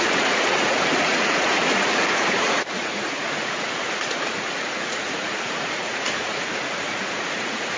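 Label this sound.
stream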